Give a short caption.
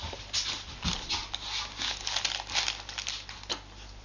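A man chewing a mouthful of chewy raspberry protein bar close to the microphone.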